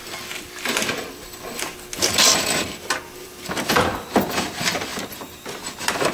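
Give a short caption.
A car radiator with an aluminium core and black plastic end tanks being lowered and worked into place in an engine bay: irregular knocks, clunks and scrapes of plastic and metal against surrounding parts.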